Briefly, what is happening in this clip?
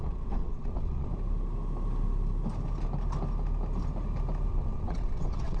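Automated side-loader garbage truck heard from its hopper: the diesel engine running steadily with clanks and rattles of the arm and hopper.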